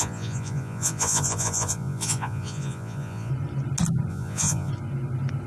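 Computer keyboard typing: a run of irregular key clicks as a command line is entered, with two louder keystrokes about four and four and a half seconds in.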